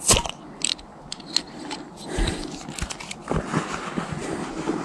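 A few sharp clicks and light taps close by, the loudest about a third of a second in, then a faint steady outdoor hiss with a few small ticks over the second half.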